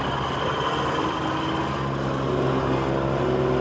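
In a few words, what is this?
snowmobile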